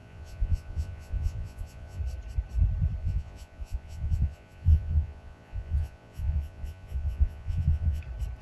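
Colored pencil scratching across paper in short, quick shading strokes, a few a second, with soft irregular low thumps and a faint steady whine behind it.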